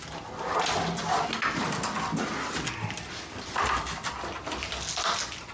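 Aluminum rack parts being handled and fitted: a few sharp metallic knocks and clicks with some rattling, the loudest two about four and five seconds in.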